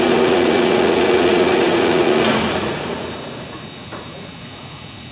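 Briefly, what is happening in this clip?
Oster Model 784 pipe and bolt threader running, its 5 hp motor and gear drive giving a steady hum with one strong even tone.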